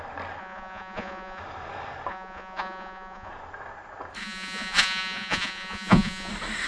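Ice hockey play close to the net: skates scraping on ice with stick and puck clacks, then a few sharp hits in the last three seconds as a shot comes in on the goalie, the loudest nearly six seconds in.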